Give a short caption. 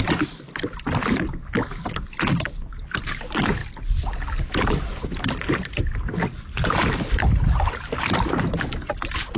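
Irregular knocks and clatter of fishing gear being handled aboard a jet ski at rest, with water lapping at the hull.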